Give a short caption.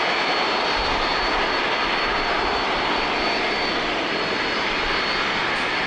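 Boeing 767-400ER's twin jet engines running as the airliner taxis.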